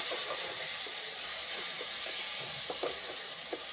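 Chopped onion and tomato sizzling in oil in a pan while a wooden spatula stirs them, with a hiss throughout and several short scrapes of the spatula against the pan. The tomato has cooked down soft.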